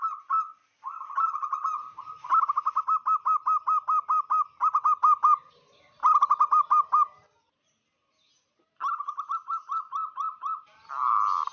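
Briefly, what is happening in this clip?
Zebra dove (perkutut) cooing loudly in the 'kerot nguwor' style: a string of phrases, each a rapid run of clipped, evenly spaced notes.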